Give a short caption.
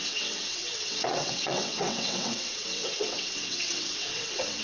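Kitchen handling sounds.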